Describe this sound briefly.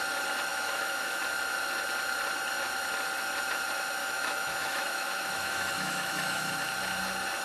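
CNC mill's end mill cutting a white Delrin workpiece on a 4th axis: the spindle runs with a steady whine over a hiss.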